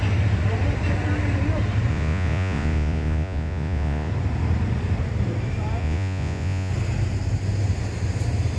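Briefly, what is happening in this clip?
Steady low rumble of a passenger train coach rolling slowly during shunting, heard from aboard, with a few brief clicks of wheels over rail joints.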